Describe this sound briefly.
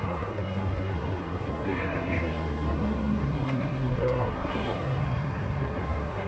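Street traffic heard from inside a moving car: a steady road rumble, with car horns sounding now and then.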